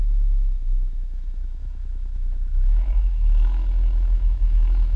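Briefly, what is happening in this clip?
2016 Ford Focus RS's turbocharged 2.3-litre four-cylinder pulling away and accelerating through the gears, its pitch rising again and again with each gear. It is heard from outside the body near the rear wheel, under heavy wind and road rumble.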